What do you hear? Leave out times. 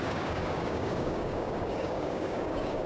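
Sea waves surging and breaking on a beach.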